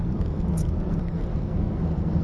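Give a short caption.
Car driving along, heard from inside the cabin: steady low engine and tyre noise.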